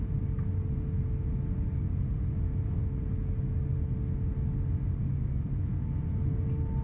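Cabin noise of an Airbus A350-900 taxiing: a steady low rumble from its Rolls-Royce Trent XWB engines at low power, with a steady hum running through it.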